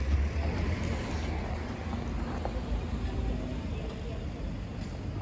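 City street traffic: a steady low rumble of cars and taxis running along a busy road. It is a little louder in the first couple of seconds.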